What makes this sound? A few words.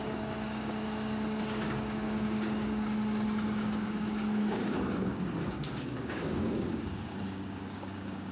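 garbage truck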